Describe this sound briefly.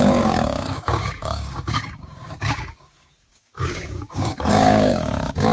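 A lion and a tiger roaring and growling without pause as they fight.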